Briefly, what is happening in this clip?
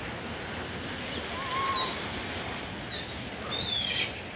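Gulls calling among a feeding flock of pigeons and gulls: short, high calls scattered throughout, several falling in pitch.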